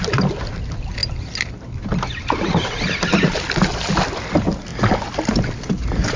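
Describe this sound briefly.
A hooked red drum splashing at the surface beside a wooden dock during the fight, with irregular knocks and clicks from the Shimano Stradic 2500 spinning reel and rod being worked.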